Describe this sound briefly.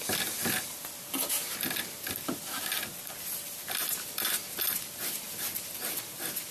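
Inner tie rod being screwed by hand onto the threaded end of a Honda Accord steering rack: faint, irregular metallic clicks and rubbing as the threads and the locking washer turn against each other.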